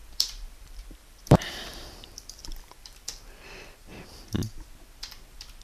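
Computer mouse and keyboard clicks, a scattering of light clicks with one much louder, sharp click about one and a half seconds in.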